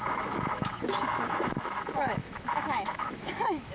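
Tent poles clacking and knocking together as they are handled and fitted into place, a handful of sharp clicks in the first two seconds.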